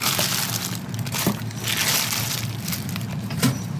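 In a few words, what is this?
plastic packaging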